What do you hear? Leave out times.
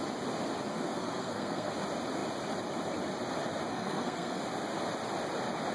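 Heavy ocean surf making a steady, even rush of noise, with no single wave crash standing out.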